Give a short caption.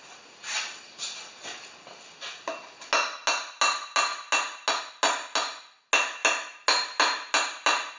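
Hammer tapping a metal tool held on top of a Tecumseh lawnmower engine: a few softer knocks.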